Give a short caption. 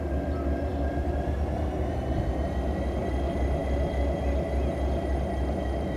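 Diesel engine of a Romanian class 65 'Teodora' diesel-electric locomotive, rebuilt with a General Motors engine, running steadily at idle after being started. A deep, evenly pulsing hum.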